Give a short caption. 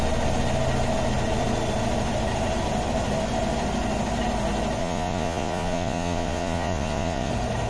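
Siemens front-loading washing machine running during a suds lock.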